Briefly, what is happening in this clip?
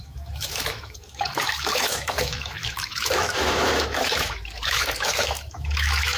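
Tripe being washed by hand in a plastic basin of water: sloshing and splashing, with water streaming and dripping back into the basin as the tripe is lifted and squeezed.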